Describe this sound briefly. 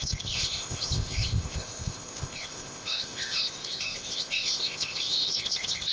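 A chorus of small birds chirping, many short quick calls overlapping, with soft low thumps underneath.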